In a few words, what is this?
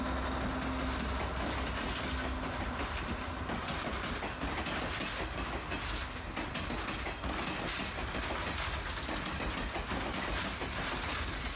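train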